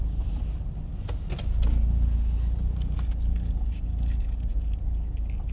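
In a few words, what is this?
car interior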